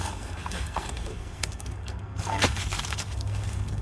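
Rotten steel sill and body filler on a Talbot Express campervan crackling and crunching as it is handled, a sign of how far the rust has gone. There is one sharp crack about two and a half seconds in.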